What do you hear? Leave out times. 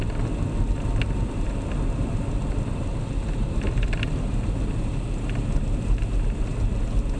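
Steady low road and engine rumble inside a moving car's cabin, with a few faint ticks scattered through it.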